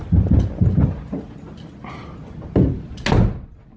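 Heavy footsteps thudding at a quick pace on a floor, then two loud thunks about half a second apart near the end.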